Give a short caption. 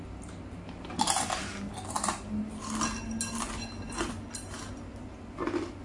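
Close-up eating sounds from a bowl of noodle soup: slurping and sipping at a porcelain bowl's rim, with chopsticks clinking against the bowl.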